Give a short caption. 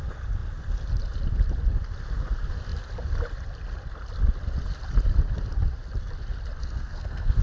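Wind buffeting the microphone as a loud rumble that rises and falls in gusts, over choppy water sloshing against a kayak's hull.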